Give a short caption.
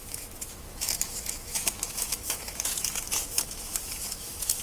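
Clear plastic bags crinkling as small zip-lock baggies of diamond painting drills are handled, pulled from a larger plastic bag and set down. The crinkling comes with many short, irregular clicks.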